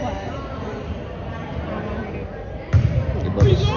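A basketball bouncing on a hardwood gym floor, with two loud thuds near the end, over steady chatter from people in the gym.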